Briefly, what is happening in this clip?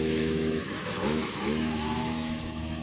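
Small petrol engine of a handheld cutting tool running steadily.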